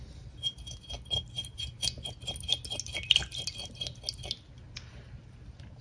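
Metal spoon scraping the scales off a sunfish held under water in a bowl: quick scratchy strokes, several a second, that stop about four and a half seconds in.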